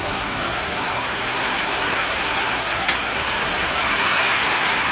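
Steady forest ambience: an even rushing noise, like wind in the trees or flowing water, with a single faint click about three seconds in.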